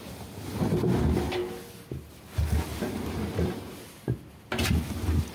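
Scattered knocks, clicks and rustling from handling at a front-loading washing machine, with a sharp knock about four and a half seconds in.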